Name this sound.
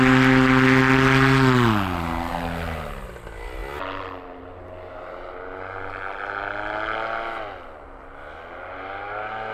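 paramotor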